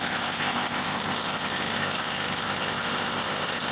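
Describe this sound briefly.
Vito VIR43E 43 cc two-stroke brushcutter engine, newly assembled and just started, running steadily at an even speed.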